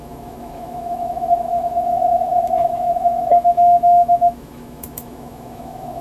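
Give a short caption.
A Morse code (CW) station received on the 20 metre amateur band: a single steady beep tone keyed on and off in dots and dashes.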